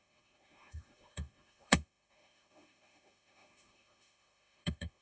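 Computer mouse clicks: three single clicks in the first two seconds, then a quick double click near the end.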